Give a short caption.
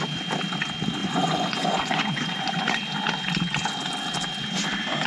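A thin stream of liquid poured from a plastic pouch into a metal kettle on a gas camp stove, trickling steadily, with scattered sharp clicks and taps.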